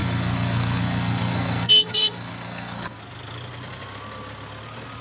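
Tractor engine running steadily, with two short horn toots about one and a half seconds in. A second later the engine sound drops suddenly to a quieter, steady run.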